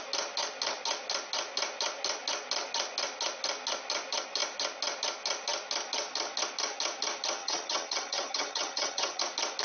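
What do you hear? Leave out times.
Homemade pulse motor built from microwave oven parts, its glass turntable rotor spinning on 12 volts.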